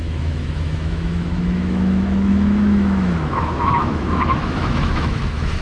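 Honda Civic RS Turbo's 1.5-litre turbocharged engine pulling hard with a rising note, then cutting off about three seconds in as the car brakes hard. Brief tyre squeals follow as it stops, over a steady rumble of road and wind.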